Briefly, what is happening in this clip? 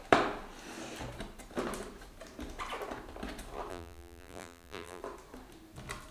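Cardboard packaging being handled and shifted: rustling and scraping with scattered knocks.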